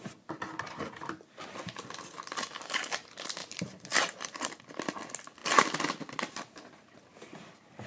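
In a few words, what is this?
card pack wrapper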